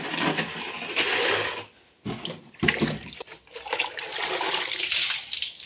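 Water pouring and splashing onto a floor being washed, in two long gushes with a sharp knock between them about three seconds in.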